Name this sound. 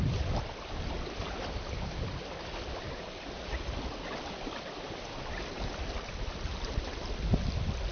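wind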